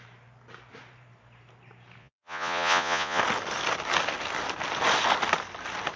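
Dry leaf litter crackling and rustling close up as a gloved hand digs a mushroom out from the leaves. It starts suddenly about two and a half seconds in, after a quieter stretch with a faint low hum.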